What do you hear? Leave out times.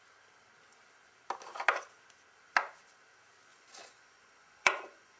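Wooden chess pieces knocking and clacking on a wooden chessboard as they are moved: a dozen or so sharp clicks at irregular intervals, some single and some in quick clusters.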